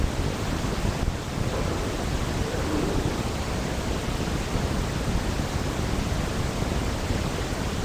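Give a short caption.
Steady, even hiss of background noise with no speech, spread evenly from low to high pitches.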